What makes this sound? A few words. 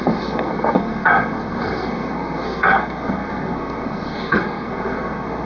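dishes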